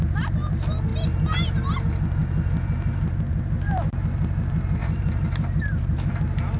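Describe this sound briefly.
A motor vehicle's engine running steadily and loudly.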